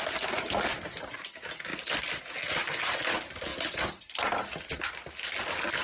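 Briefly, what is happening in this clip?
Toy packaging being handled and opened close to the microphone: rapid, dense crackling and clicking of plastic and cardboard, with two short pauses.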